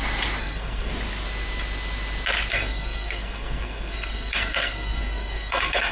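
Computer keyboard keys being struck while the year 2012 is typed: a few faint, irregularly spaced key clicks in the second half.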